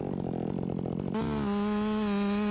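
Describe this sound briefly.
Chainsaw cutting a face cut (notch) into dead red oak. It idles with a few quick throttle blips.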